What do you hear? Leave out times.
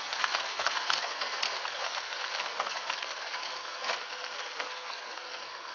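A 1/10-scale RC crawler truck driving over rough trail ground: a steady whine from its electric motor and gears under a rough rustling noise, with scattered clicks and knocks from tyres and chassis on rocks.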